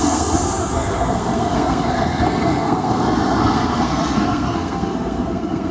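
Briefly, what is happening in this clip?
Ryanair Boeing 737-800's twin CFM56 jet engines on landing approach, the roar growing louder as it nears.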